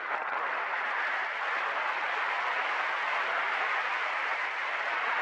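Steady rushing wind noise over the microphone, with a short dip in level right at the start.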